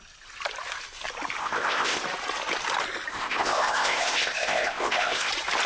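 A person's legs wading through shallow, muddy water full of floating plants: continuous splashing and sloshing that starts about half a second in.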